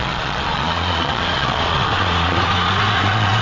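A heavy vehicle running with a steady low hum, getting slightly louder about halfway through.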